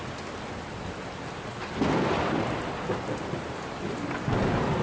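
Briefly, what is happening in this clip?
Thunderstorm: steady heavy rain under rolling thunder.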